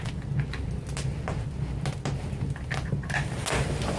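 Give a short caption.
Firewood burning in an agungi, a traditional Korean firebox, crackling with irregular sharp pops.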